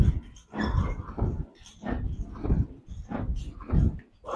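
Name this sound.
breathing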